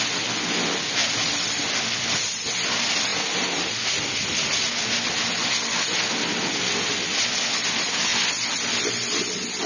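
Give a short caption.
Pressure washer running and spraying water.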